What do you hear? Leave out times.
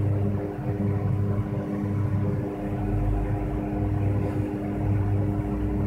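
Steady electrical hum with several constant tones and a low drone that swells and fades.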